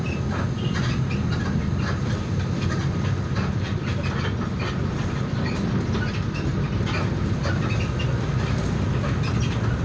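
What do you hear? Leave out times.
Inside a moving passenger train: a steady low rumble from the running gear, with wheels clacking and rattling over the rail joints.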